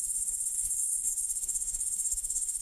Šlavantai, Lithuania - Grasshoppers
Grasshoppers chirping away in the evening. Recorded with ZOOM H5.